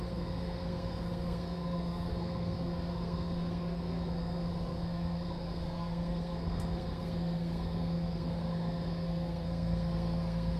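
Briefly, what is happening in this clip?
Class 172 Turbostar diesel multiple unit running at speed, heard from inside the carriage: a steady underfloor diesel engine hum with wheel and track rumble.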